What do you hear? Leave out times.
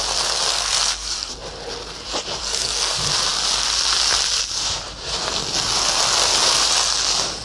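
Lavender-filled fabric doll rubbed and brushed against the ears of a binaural microphone, right up close.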